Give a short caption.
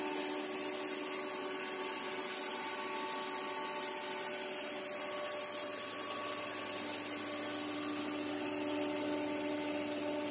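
Ingersoll Rand SSR EP15 15 HP rotary screw air compressor running loaded at about 116 psi, a steady hum of several held tones.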